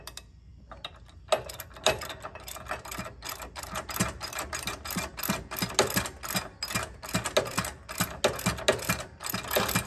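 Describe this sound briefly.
Hand socket ratchet clicking as it tightens bolts on a lawn tractor's hitch mount. It runs in a long fast stretch of clicks early on.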